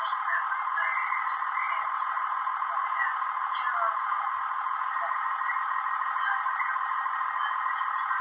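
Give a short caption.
Steady idling hum from a standing Chiltern diesel multiple-unit model, played by its sound decoder through a small speaker that gives it no bass, with a few faint clicks. A brighter hiss joins late on.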